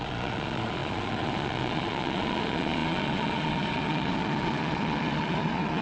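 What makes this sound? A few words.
tractor engine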